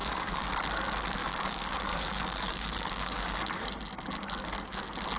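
Bicycle tyres rolling over a gravel and dirt track: a steady rumbling, crunching noise with a few small clicks and rattles.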